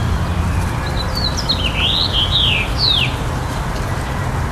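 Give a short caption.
Chickadee calls.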